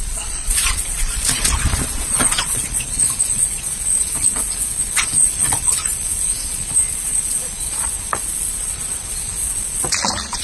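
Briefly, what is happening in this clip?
Small wooden fishing boat on calm water: a steady low rumble and a thin steady high tone, with a few sharp knocks and clicks from fishing gear being handled against the wooden planks.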